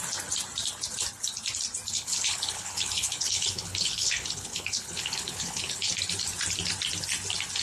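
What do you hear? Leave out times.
Minced-mutton balls (kola urundai) deep-frying in hot oil: steady sizzling with a dense run of small crackling pops.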